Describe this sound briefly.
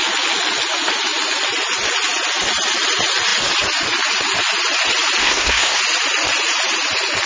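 Marinated fish steaks sizzling in oil on a cast-iron tawa.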